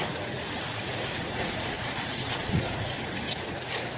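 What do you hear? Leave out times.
Steady high-pitched insect chirring with a rapid even pulse, over a constant background hiss, with a few faint clicks.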